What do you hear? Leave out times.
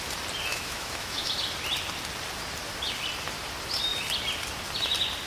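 Steady rain with scattered drop impacts, and birds singing over it in many short, high chirps throughout.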